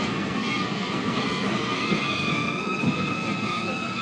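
R32 subway train running through a tunnel: a steady rumble of wheels on rail with a high, slightly wavering whine over it.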